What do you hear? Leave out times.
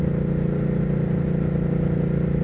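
A 2009 Hyosung GV650's 650 cc V-twin engine under way.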